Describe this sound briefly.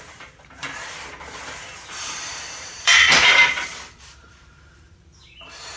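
Smith machine bar with cast-iron plates unhooked from the rack with a metal clank.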